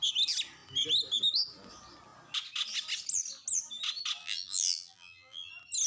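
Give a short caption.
Oriental magpie-robin singing loudly: a fast, varied run of whistles, slurred glides and harsh chattering notes.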